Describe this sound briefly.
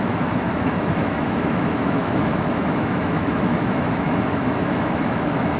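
Strong blizzard wind rushing steadily and buffeting the microphone, an even low noise with no breaks.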